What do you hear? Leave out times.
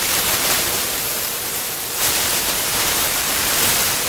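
Beef steaks sizzling in oil in a grill pan, a steady hiss.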